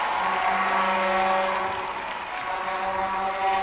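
A faint held note with evenly spaced overtones, starting about half a second in and staying steady, over a low hiss of congregation noise.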